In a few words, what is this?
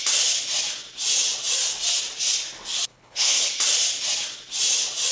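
whoosh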